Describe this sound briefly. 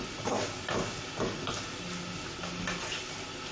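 A few faint, irregular clicks and taps of a utensil against a frying pan as rice is stirred, over quiet room tone.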